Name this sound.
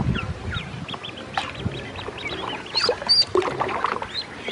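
duckling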